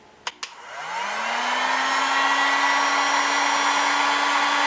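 Two quick clicks, then an electric heat gun starts up: its fan motor rises in pitch for about a second, then runs steadily with a rush of blowing air as it heats heat-shrink tubing over a soldered wire splice.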